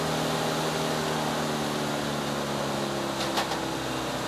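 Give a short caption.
Wood chipper's engine running steadily while pine branches are fed through.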